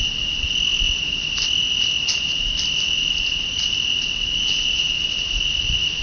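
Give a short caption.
Crickets chirring in one unbroken, steady high note.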